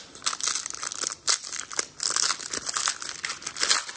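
Foil wrapper of a Panini Recon basketball card pack being torn open and crinkled by hand: an irregular run of sharp crackles and rustles.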